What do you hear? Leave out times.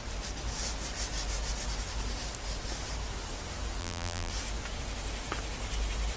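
Graphite pencil scratching across drawing paper in quick, repeated hatching and shading strokes. The strokes come in runs.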